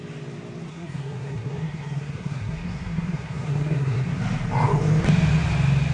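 A motor vehicle's engine running close by, growing louder past the middle and easing off near the end.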